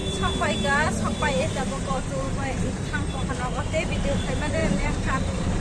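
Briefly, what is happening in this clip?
Bus ride noise heard inside the cabin: a dense engine and road rumble.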